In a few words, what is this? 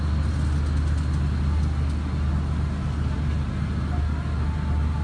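background rumble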